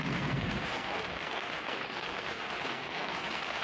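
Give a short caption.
Steady rain falling, an even hiss with many scattered sharp drip ticks.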